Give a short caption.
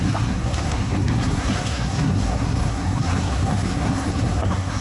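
Wheels of a summer dog cart rolling over a wet gravel trail behind a running sled-dog team: a steady low rumble with scattered crunches and pops from the gravel.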